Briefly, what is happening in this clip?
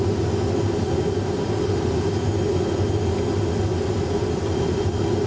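Steady cockpit noise from an Airbus A320 full flight simulator: a constant rumble of simulated engine and airflow noise in flight, with a low steady hum.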